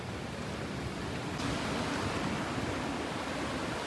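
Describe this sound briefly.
Sea surf washing over and breaking against rocks, a steady rushing that grows louder.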